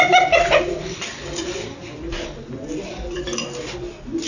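A short voiced exclamation at the start, then a few light clinks and knocks of kitchenware around an aluminium basin. Near the end, hot water starts pouring from a jug onto tilapia in the basin, a steady splashing hiss.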